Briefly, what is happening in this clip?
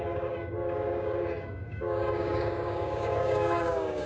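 Amtrak Texas Eagle locomotive's multi-note air horn sounding about seven blasts, growing louder, with the last ones dropping in pitch as the train passes. Under it a grade-crossing bell rings steadily, along with the low rumble of the oncoming train.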